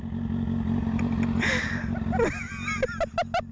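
Motorcycle engines idling steadily. In the last second or so people break into rapid bursts of laughter.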